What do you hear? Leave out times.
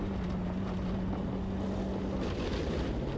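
Off-road 4x4's engine pulling along a rough dirt trail, its note slowly rising and falling with the throttle.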